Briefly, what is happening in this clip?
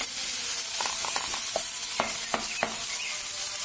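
Chopped onions and tomatoes frying in sesame oil in a frying pan, sizzling while a spatula stirs them.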